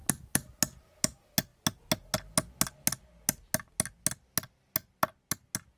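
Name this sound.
hammering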